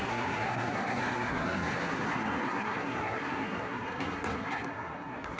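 Road traffic: a passing car's noise swells and slowly fades away, with a few light taps near the end.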